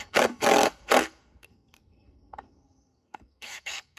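Cordless drill driving long wood screws through a board into a stump, run in short trigger bursts: a quick run of bursts at the start, a pause, then two brief bursts near the end.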